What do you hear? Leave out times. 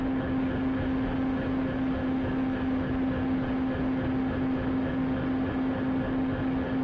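Electric motors and propellers of a Dynam Skybus DC-3 radio-controlled model plane running at a steady cruise, heard from a camera mounted on the plane: an unchanging whine over a rushing noise.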